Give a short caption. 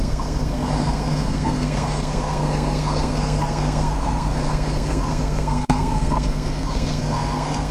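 Outdoor bush ambience: many small animal calls repeating over a steady low electrical hum.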